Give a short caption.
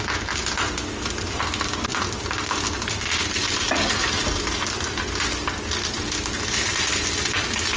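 Olive oil sizzling steadily under a flour tortilla in a hot frying pan.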